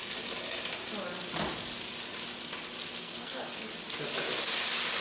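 Cubes of lamb sizzling as they brown in rendered lamb fat in an enamelled cast-iron Dutch oven, with a spoon stirring among them and knocking lightly against the pot a couple of times. The sizzling gets louder near the end.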